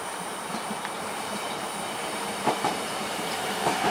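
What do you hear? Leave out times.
Korail Class 321000 electric multiple unit rolling past on curved track.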